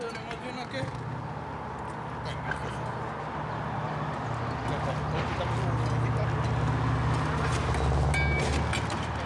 Soundscapes > Urban
A roofing crew scraping all the old shingles off of a roof.